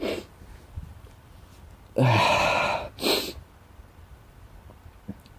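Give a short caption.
A man's allergic sneezing fit.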